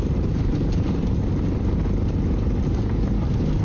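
Vehicle driving over a rough, rutted gravel road: a steady loud low rumble of tyres and suspension, with scattered small rattles and knocks.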